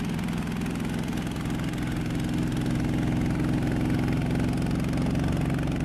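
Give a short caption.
Engine of a tracked paddy tractor running in mud.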